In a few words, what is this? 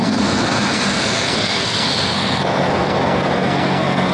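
fire engine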